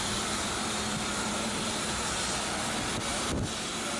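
Steady city street traffic noise, a dense continuous rumble and hiss, with a short low thump near the end.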